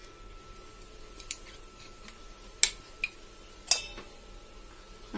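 Metal spoon clicking lightly against a stainless steel mixing bowl a handful of times while oyster sauce is scraped off it, over a faint steady hum.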